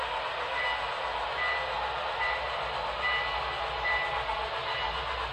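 HO scale model freight trains running on the layout, their sound-equipped locomotives giving out a steady train rumble and rolling noise. A brief high squeal comes and goes several times.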